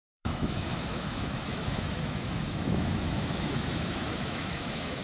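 Silence for about half a second, then suddenly loud, steady wind buffeting the microphone over heavy storm-tide surf breaking against the shore.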